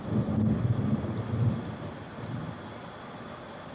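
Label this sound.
thunder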